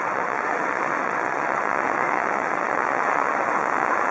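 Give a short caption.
Steady outdoor rush of distant road traffic.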